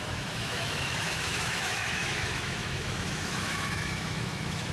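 Street traffic with motor scooter engines running; a passing vehicle swells louder about two seconds in.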